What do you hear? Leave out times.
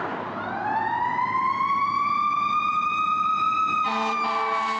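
Fire truck sirens: a wailing siren that slowly falls in pitch and winds back up several times.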